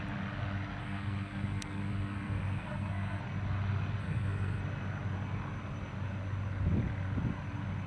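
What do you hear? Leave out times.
MD500 and Mi-2 turbine helicopters running and lifting off: a steady rotor drone under a high, thin turbine whine.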